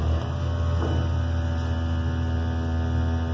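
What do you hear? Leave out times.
Purring cat-shaped plush footrest.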